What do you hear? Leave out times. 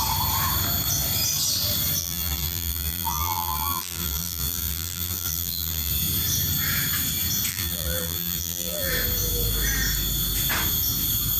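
Birds calling in short, scattered phrases over a steady high-pitched insect drone, with a couple of sharp clicks.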